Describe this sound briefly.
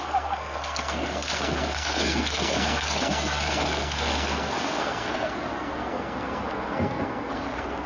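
Appenzeller Sennenhund running and swimming through a shallow river.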